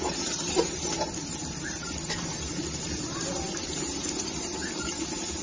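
Chicken curry bubbling in an aluminium pot over a wood fire, with a couple of short knocks from a metal ladle against the pot near the start.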